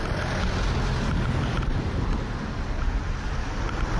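Wind buffeting a handheld camera's microphone: a loud, steady rumble and hiss.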